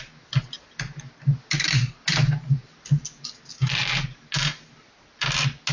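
Dice being gathered and clattering on a wooden table in a dozen irregular clicks and short rattles.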